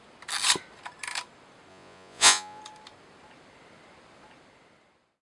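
Two short bursts of noise and a single sharp click over a steady hiss, the hiss stopping about four and a half seconds in.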